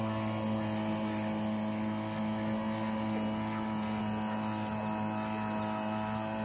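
Aqua Bug outboard motor running at a steady speed, pushing a square-stern canoe along, with an even drone that holds one pitch throughout.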